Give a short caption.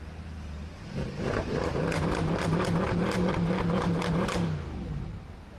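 Car V8 engines.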